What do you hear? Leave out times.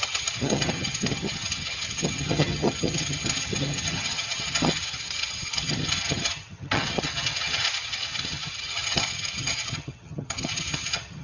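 Stick (shielded metal arc) welding on steel bars: the electrode's arc crackles and sizzles steadily, cutting out briefly a few times as the welder stops and restarts.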